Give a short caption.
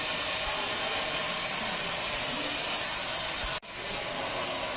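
Steady whirring hiss of model trains running on a layout, with faint distant voices underneath.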